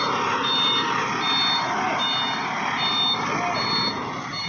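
Truck reversing alarm beeping about twice a second over a running heavy truck engine.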